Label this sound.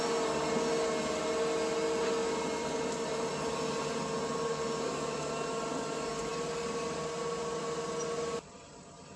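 skid steer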